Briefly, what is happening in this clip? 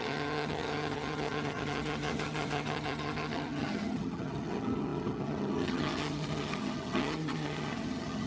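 A Camaro's engine held at steady high revs during a burnout.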